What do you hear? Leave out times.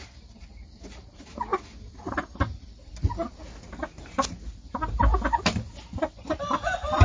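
Young gamecocks clucking and calling in short bursts.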